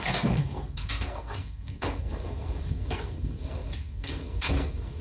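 Crinkling and rustling of a white disposable protective coverall as it is unpacked and shaken out, in many short irregular rustles, the strongest about four and a half seconds in.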